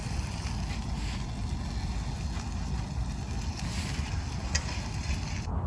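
Steady low rumble of wind buffeting the microphone, with a faint hiss and a few small clicks of food being handled.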